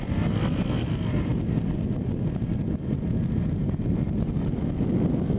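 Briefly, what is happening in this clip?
Suzuki GN250 single-cylinder motorcycle engine revving up in pitch as the bike pulls away hard in a launch.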